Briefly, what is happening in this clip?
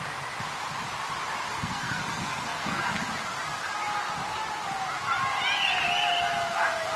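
Distant voices of players shouting and calling across a football pitch over steady outdoor background noise.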